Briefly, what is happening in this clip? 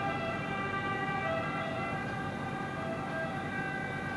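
Sustained droning tones at several pitches at once, held steadily.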